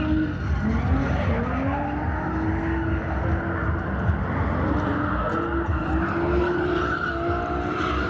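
Drift cars out on the track: engines revving up and down while tyres squeal in long, sustained slides.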